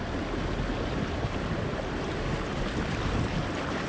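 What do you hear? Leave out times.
Creek water rushing and splashing around a Jeep's front tyre and body as it fords a fast, rocky stream, with wind buffeting the microphone and a low rumble underneath.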